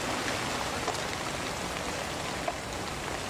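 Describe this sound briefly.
Heavy rain falling steadily.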